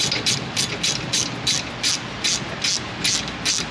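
Hand ratchet clicking steadily, about three clicks a second, as it runs a brake caliper bolt in.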